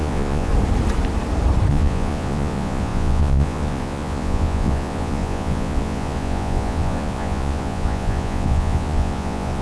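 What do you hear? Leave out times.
Wind buffeting an outdoor camera microphone as a low rumble.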